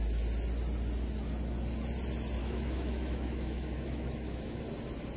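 Steady low rumble of a Volkswagen sedan's engine idling close by, with a faint steady hum over it.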